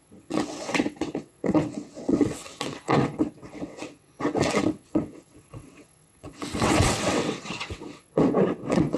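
Cardboard gift box being handled and opened: a ribbon pulled loose and the lid lifted off, with irregular rustling, soft knocks and scrapes, and a longer rustle about seven seconds in.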